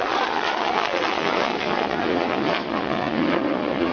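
McDonnell CF-101 Voodoo jet fighter's twin Pratt & Whitney J57 turbojets running at high power in a steep climb, a loud steady jet noise throughout.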